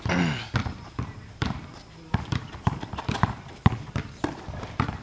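Basketball dribbled hard on an outdoor asphalt court, bouncing in an uneven rhythm of about two bounces a second. A short voice call sounds just after the start.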